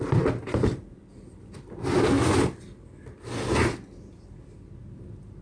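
Handling noise from a heavy finned aluminium motor controller being turned over and held up: a few sharp knocks near the start, two rubbing scrapes in the middle, and another sharp knock at the end.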